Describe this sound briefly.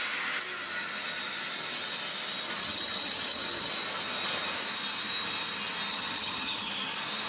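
Homemade table saw with an angle grinder driving its blade, ripping a thick wooden board lengthwise.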